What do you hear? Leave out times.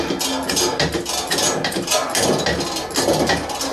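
Hydraulic shop press being worked to press a bearing onto a steel spindle: rapid, irregular metallic clicking and clatter in two long spells.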